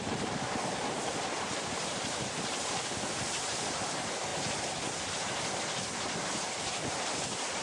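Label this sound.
steam locomotive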